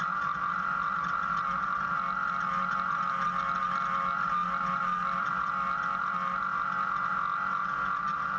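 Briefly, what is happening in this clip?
Off-road race truck engine running hard at steady revs, heard from inside the cab.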